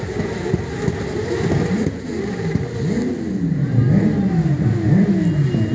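Sport motorcycle engines revving: several overlap at first, then one blips its throttle over and over, each rev a quick rise and fall in pitch, about one every second or less.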